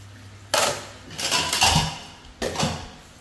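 Dishes and utensils clattering in a stainless-steel sink during washing-up, in three bursts about a second apart.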